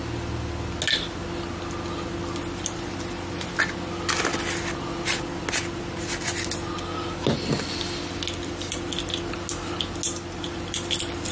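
Spice jar and plastic measuring spoons being handled: scattered clicks and taps, a sharper knock about two-thirds of the way through, and a clatter of the spoons near the end, over a steady low hum.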